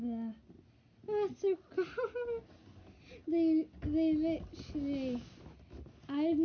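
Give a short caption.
A child's voice humming and murmuring without clear words, with a few knocks and rustles from the flaps of a cardboard box being opened.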